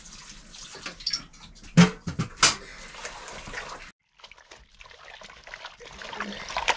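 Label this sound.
knife chopping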